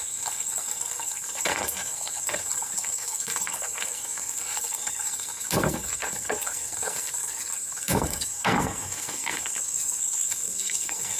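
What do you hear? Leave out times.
Cleaver chopping through a roast duck onto a wooden chopping block: sharp, irregular chops, singly and in quick pairs.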